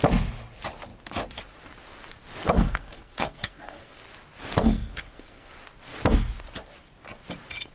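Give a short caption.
Axe chopping wood.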